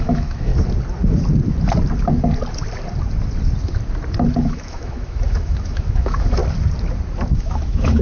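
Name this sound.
canoe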